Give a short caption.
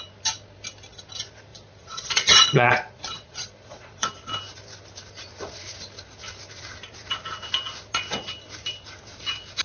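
Scattered light metallic clinks and knocks of blacksmith's tongs and a forged steel railway-spike bottle opener against an anvil.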